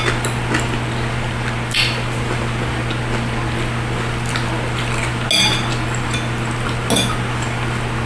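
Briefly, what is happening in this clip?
Metal fork clinking against a glass bowl as it picks through leafy salad: about five sharp, ringing clinks spread out, with fainter ticks and scrapes between them.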